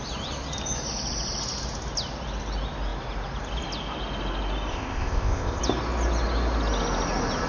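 Small birds chirping and calling over and over, many short high notes and quick downward sweeps, above a steady low rumble and a faint hiss.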